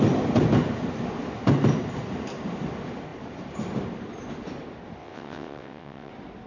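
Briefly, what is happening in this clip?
Sotetsu 10000 series electric commuter train pulling out of the station. Its traction motors whine, rising in pitch as it gathers speed.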